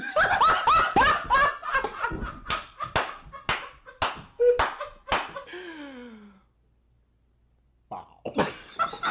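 A man laughing hysterically in two loud bouts with a short pause between, the laughs broken by sharp smacks about twice a second. The first bout trails off in a falling wheeze.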